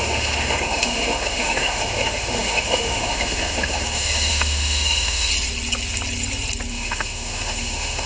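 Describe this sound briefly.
Underwater sound on a scuba dive.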